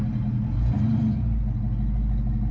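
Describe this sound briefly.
A truck engine running steadily close by.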